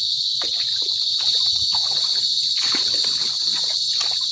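Steady high-pitched insect chorus. From about half a second in until near the end, irregular crunching and squelching steps through mangrove mud, twigs and shallow water.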